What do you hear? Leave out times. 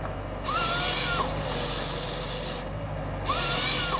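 A tractor-powered Nisula 425C harvester head processes a felled stem while the tractor's engine and hydraulics run steadily and the feed rollers rub the stem through.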